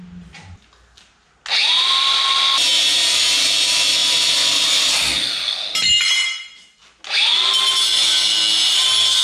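Angle grinder cutting steel angle iron in two runs of about four seconds each. Each run starts with the motor spinning up and ends with it winding down. Between the runs, about six seconds in, there is a short metallic clatter.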